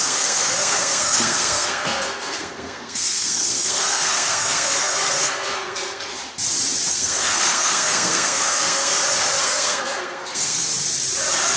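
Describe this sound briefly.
Airless paint spray gun hissing as it sprays paint, in long steady spells broken by short pauses where the spray stops and restarts.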